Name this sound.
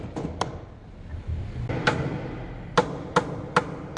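hammer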